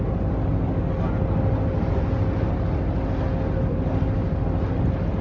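Tour boat's engine running with a steady drone and constant low hum, heard from on board.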